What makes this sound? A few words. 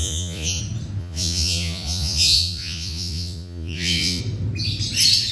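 squirrel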